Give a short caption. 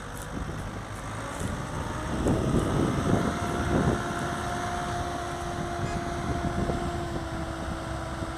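Diesel engines of several farm tractors, the nearest a Başak, running hard under load as they tow a truck stuck in sand. The engine note climbs slowly and steadily in pitch and grows louder.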